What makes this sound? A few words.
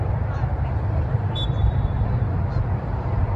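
ambience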